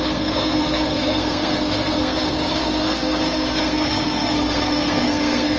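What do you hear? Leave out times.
Small electric winch (hoist) lifting a heavy 8-inch rotary table. A few sharp clanks and clicks come first.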